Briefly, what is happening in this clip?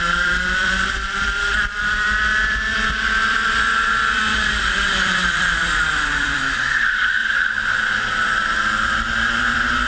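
Rotax Max 125cc two-stroke kart engine running flat out in a race, its pitch climbing along the straights and dropping as it slows for corners, several times over.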